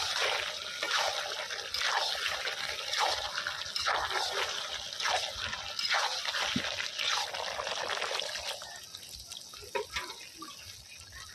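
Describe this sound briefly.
Chicken and potato curry sizzling and crackling in a hot iron kadai as it is stirred, a steady hiss full of short pops.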